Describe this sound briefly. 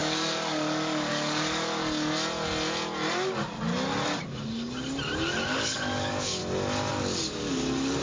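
Drag-race car engines revving hard, the pitch sweeping up and down again and again.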